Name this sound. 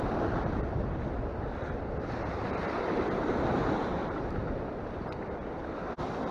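ocean waves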